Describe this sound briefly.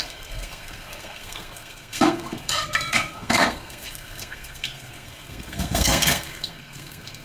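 Washing up at a kitchen sink: a tap running, with scattered clinks and knocks of dishes.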